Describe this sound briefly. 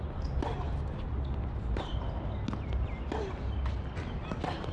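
Tennis balls being hit with racquets and bouncing on a hard court during rallies.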